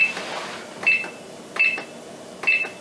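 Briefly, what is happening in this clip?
Thermomix TM31 timer buttons pressed one at a time to set the time, each press giving a click and a short high beep.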